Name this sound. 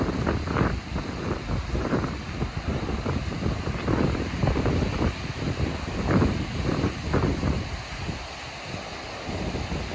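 wind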